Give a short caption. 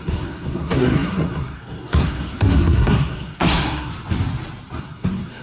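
Boxing gloves thudding during sparring.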